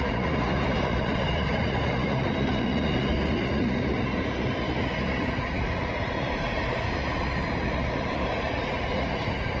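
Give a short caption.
SCT steel freight train hauled by diesel locomotive CSR22.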